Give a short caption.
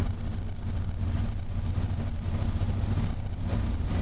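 Steady low rumble of a car driving at speed, with road and engine noise, beside a long freight train of loaded coal hopper cars rolling past.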